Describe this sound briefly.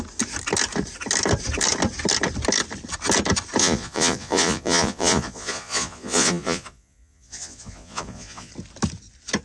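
Small ratchet with an extended 10 mm socket clicking in rapid runs while backing out the airbag controller's mounting bolts, with metallic rattling of the tool and bolts.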